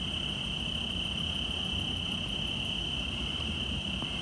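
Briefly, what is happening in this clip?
Crickets calling in one steady, unbroken high note over a faint low rumble.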